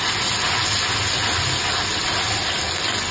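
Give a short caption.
Chopped onions frying in hot oil in an iron kadhai: a steady sizzle.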